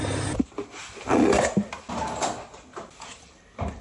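Plastic lid of a peanut butter tub being pulled off and handled: one loud pull of under half a second about one and a half seconds in, a few softer plastic sounds after it, and a short sharp click near the end.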